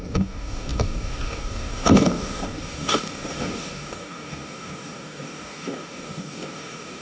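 Knocks and clatter in a boat as a netted brown trout is handled over a cooler, with one sharp knock about one and a half seconds in, then fainter scattered ticks.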